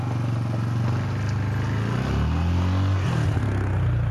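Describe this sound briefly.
Yamaha Wolverine 450 ATV's single-cylinder four-stroke engine running as the quad is ridden, its carburetor freshly cleaned of gum from stale fuel.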